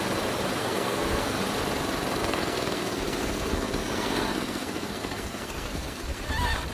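Engine of a homemade bandsaw sawmill running steadily, with two short high-pitched sounds near the end while a freshly sawn slab is dragged off the log.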